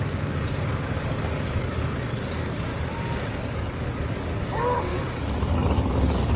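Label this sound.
tractor engine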